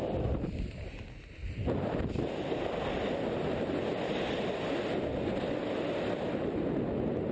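Wind noise from the airflow of flight buffeting a camera microphone under a paraglider: a loud, low, ragged noise that drops away briefly about a second in.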